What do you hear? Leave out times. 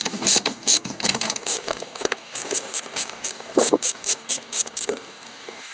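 Hand tools working on a car seat's floor fixings: scattered clicks and knocks.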